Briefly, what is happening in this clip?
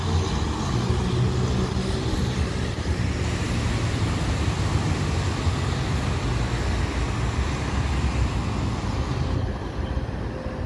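Road traffic.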